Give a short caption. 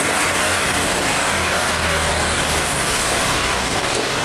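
Old diesel truck pulling a loaded drawbar trailer slowly up a bend, its engine running hard under load with a steady low drone.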